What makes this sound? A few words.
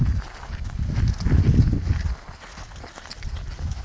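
horse hooves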